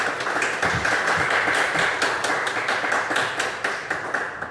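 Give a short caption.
A small audience clapping in welcome, the separate claps easy to pick out.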